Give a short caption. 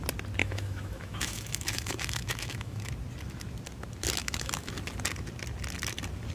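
Plastic milk pouch crinkling and tearing in short scratchy bursts as it is handled and opened.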